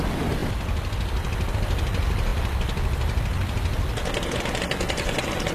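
Small boat engine running steadily with a low rumble, a fast, even putter coming through more strongly about three and a half seconds in.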